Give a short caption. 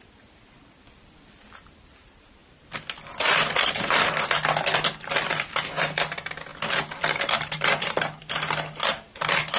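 Small plastic dolls and clip-on plastic dresses clicking and rattling against each other and the wooden box as hands rummage through them.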